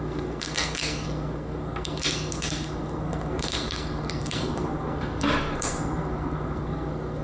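Boiled crawfish shells cracked and peeled apart by hand: scattered short, sharp cracks and crackles in small clusters, the loudest about five and a half seconds in.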